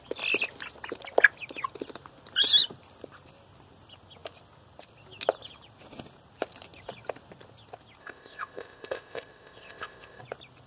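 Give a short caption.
Six-week-old Cornish chickens feeding from a plastic pan: many short taps and clicks of beaks pecking.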